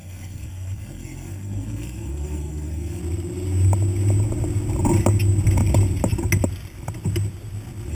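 Hummer's engine rumbling low under load as it climbs a rocky dirt mound off-road. It grows louder about halfway through, and several sharp knocks come as the truck crests the mound, the loudest about five seconds in.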